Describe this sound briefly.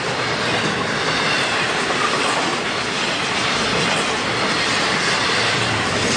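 A freight train's trailer flatcars and double-stack container cars roll past close by in a steady rumble of steel wheels on rail, with repeated wheel clacks.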